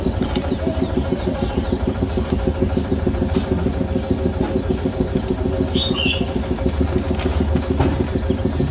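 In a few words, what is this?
ambient hum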